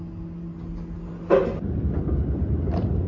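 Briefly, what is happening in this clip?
A lift running with a steady electrical hum.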